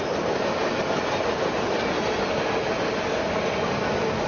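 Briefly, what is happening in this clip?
Freight train of loaded covered hopper grain cars rolling past at steady speed: an even rumble of steel wheels on the rails.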